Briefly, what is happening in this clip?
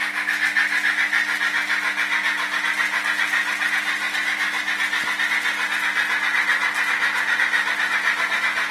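HO-scale model trains running: a steady clatter of wheels on track over a low hum.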